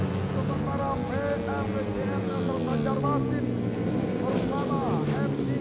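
Four-stroke 130 cc underbone racing motorcycles revving hard as a pack passes, their engine pitch climbing in short rising sweeps and falling away in a long drop as the bikes go by.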